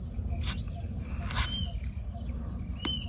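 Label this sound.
insect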